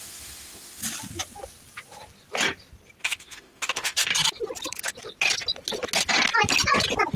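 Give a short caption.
Molten lead poured into a sand mould.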